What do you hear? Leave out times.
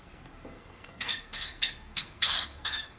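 Hamster squeaking: many short, high-pitched squeaks come in irregular clusters, some in quick pairs.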